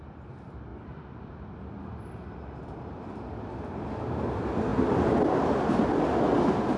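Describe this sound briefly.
Metro-North M7A electric train's traction motors whining as it pulls away, the rising pitch levelling off into a steady whine that fades.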